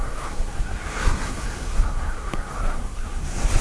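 Outdoor ambience: an uneven low rumble with faint animal calls and a few soft clicks.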